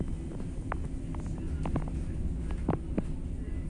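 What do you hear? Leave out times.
Stadler Citylink tram-train riding, heard from inside the car: a steady low rumble with motor hum.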